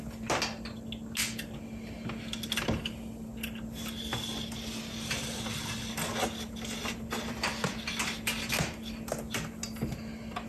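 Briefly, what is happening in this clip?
Handling noise as a thin cable is fed into an open plastic EV charger enclosure: scattered light clicks and taps.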